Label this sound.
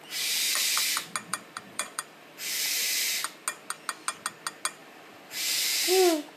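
owl chick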